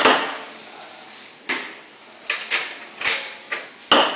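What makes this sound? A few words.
milk pitcher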